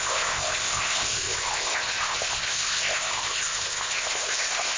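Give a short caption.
Water pouring steadily from an open pipe and splashing onto a concrete trough and over a raw chicken held in the stream.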